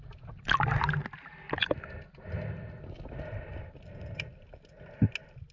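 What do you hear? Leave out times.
Seawater sloshing and gurgling around a spear fisher moving through the water, with irregular splashes and scattered sharp clicks and knocks.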